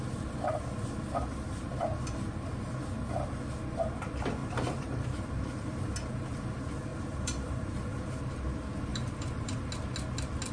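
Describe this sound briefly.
Scattered clinks and knocks of dishes and utensils over a steady low hum.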